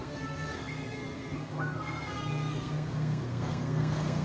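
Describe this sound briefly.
Zebra doves (perkutut) giving a few short coos over steady traffic noise.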